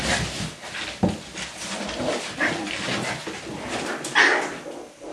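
Maltese puppies play-fighting, yapping and scuffling in quick irregular bursts. There is a sharp knock about a second in and a louder yap a little over four seconds in.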